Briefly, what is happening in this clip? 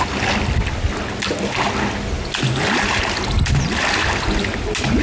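Shallow canal water splashing and sloshing as a fishing net is hauled through it.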